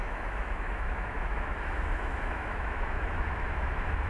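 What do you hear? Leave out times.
A car being driven at road speed.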